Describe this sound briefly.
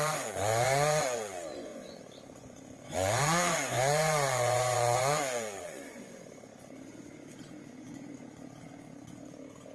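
Two-stroke petrol chainsaw running at high revs and cutting into a tree trunk, its pitch sagging and recovering under load.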